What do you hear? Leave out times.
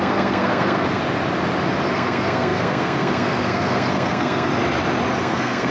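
Steady low drone of a passing heavy-lift ship's diesel engine, with a constant low hum.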